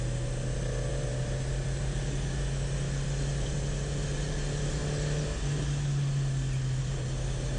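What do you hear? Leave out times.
Chevrolet Chevette 1.6 four-cylinder engine pulling the car along, heard from inside the cabin.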